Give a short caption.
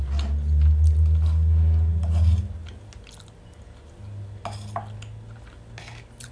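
Mukbang eating sounds: a metal fork clinking and scraping in a wooden bowl of anchovies and potatoes, with chewing.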